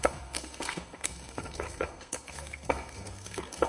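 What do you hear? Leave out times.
Metal wire whisk stirring ricotta cream in a glass bowl: a steady run of irregular clicks and scrapes as the wires knock against the glass.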